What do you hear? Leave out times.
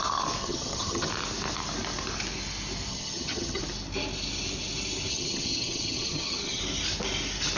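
Dental saliva ejector suction hissing steadily.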